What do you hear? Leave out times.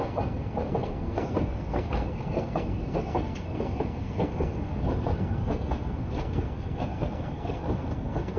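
Passenger train coaches running at speed, heard close from the moving train, with a steady rumble and a rapid clatter of wheels over the rail joints.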